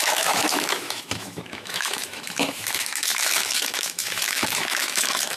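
A foil blind-box bag being crinkled and pulled open by hand to free a small vinyl figure. It makes a dense crackling rustle in two spells, with a short lull about two seconds in.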